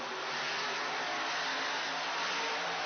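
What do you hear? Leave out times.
Monster truck's supercharged V8 engine revving, its pitch rising and falling, over steady crowd noise in a stadium.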